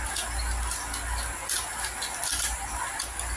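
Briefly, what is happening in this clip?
Ju Xing keychain 3x3 puzzle cube being turned quickly by hand.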